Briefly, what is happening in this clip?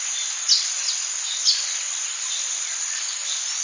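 Steady, high-pitched chorus of insects with scattered short chirps and clicks.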